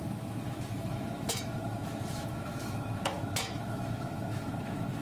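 Metal spatula clicking against hot grill grates as it slides under and lifts a steak, three sharp clicks over a steady low hum.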